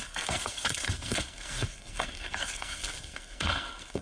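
Dry branches cracking and snapping as a small fir tree is thrashed, a hunter imitating a bull elk raking a tree. Irregular sharp cracks and knocks, the loudest about three and a half seconds in.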